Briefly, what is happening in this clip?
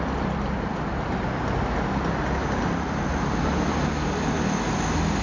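Class 172 Turbostar diesel multiple unit arriving and drawing into the platform.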